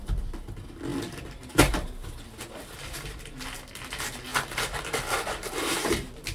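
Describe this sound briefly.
Hands unwrapping and opening a 2020 Panini Prizm No Huddle football card box.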